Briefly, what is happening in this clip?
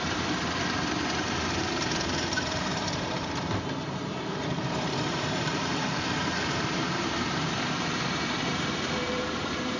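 Takeuchi TL12V2 compact track loader's diesel engine running steadily as the machine travels across the dirt pad on its rubber tracks.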